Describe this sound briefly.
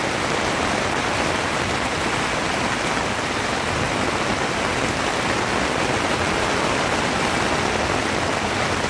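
Heavy rain falling steadily on fig trees, an even, unbroken hiss.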